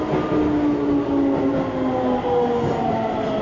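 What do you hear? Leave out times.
Keisei 3700 series commuter train heard from inside the car as it brakes into a station: the traction motors' whine falls steadily in pitch under the running noise, with higher squealing tones as it nears a stop.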